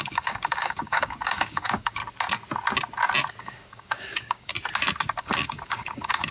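Rapid, irregular light clicks and small rattles of hands working a 10 mm bolt into the fuel rail by hand, the metal and plastic of the rail and bolt clicking as it is turned and jostled.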